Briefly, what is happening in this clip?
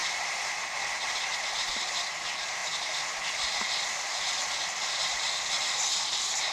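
Steady rolling noise of a bicycle being ridden.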